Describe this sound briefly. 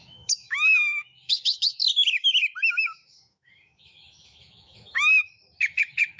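Oriental magpie-robin singing: varied phrases of clear whistled notes, many sliding downward, with quick repeated runs, broken by short pauses.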